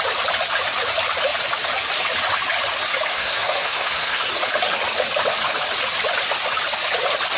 Soundscapes > Nature
Small Stream in a Forest